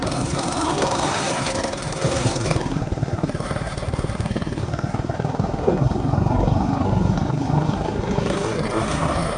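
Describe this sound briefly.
Go-kart's small engine running hard beneath the driver, its pitch rising and falling as it revs up and eases off several times through the corners and straights.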